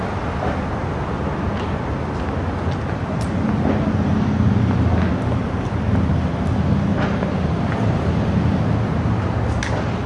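A low mechanical rumble that swells about four seconds in and eases off toward the end, with a few faint clicks over it.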